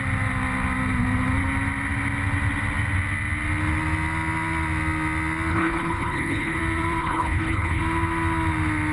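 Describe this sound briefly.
Onboard sound of a BMW S1000RR's inline-four engine at racing revs, with wind rush. The engine note climbs and falls through the corners.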